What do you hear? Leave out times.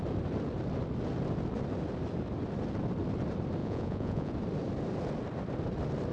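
Steady wind buffeting the microphone on the deck of a moving cruise ship, a constant low rumbling rush with the wash of the sea mixed in.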